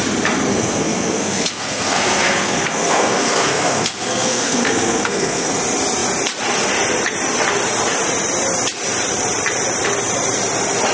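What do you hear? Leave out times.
Bartelt IM714 intermittent-motion horizontal form-fill-seal pouch machine running: a steady mechanical clatter and hiss.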